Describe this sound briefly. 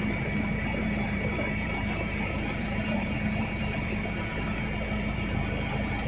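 Steady helicopter cabin noise: the engine and rotor drone, with a constant high whine over it.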